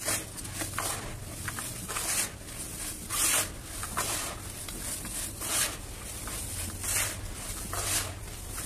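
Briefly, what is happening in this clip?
Hands crushing and crumbling soft, dry, dusty cement shapes: an irregular run of soft crunches and powdery crackles as the lumps break apart and sift down. A steady low hum runs underneath.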